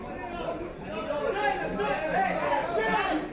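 Many voices of an indoor fight crowd talking and calling out at once, echoing in a large hall, with a single sharp click at the very end.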